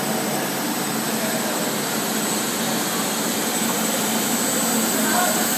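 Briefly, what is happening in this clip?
Steady running noise of a rubber hose extrusion line, with the extruder, chiller fans and haul-off machinery running together as an even hiss with a thin, steady high whine.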